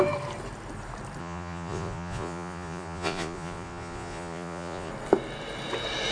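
Wooden spatula stirring chunks of beef and vegetables in a hot pot, with a low sizzle and three sharp knocks of the spatula against the pot.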